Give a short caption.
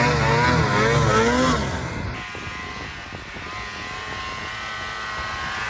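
Snowmobile engine revving up and down hard, its pitch swinging as the throttle is worked through turns.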